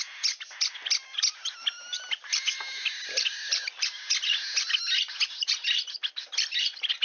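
Young cockatiel being hand-fed from a spoon, giving rapid, repeated begging chirps, several a second, with a short run of clearer whistled notes about one and a half seconds in.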